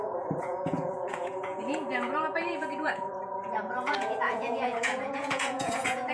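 Indistinct background chatter of people talking, over a steady hum, with a few light clicks and clinks of dishes and utensils.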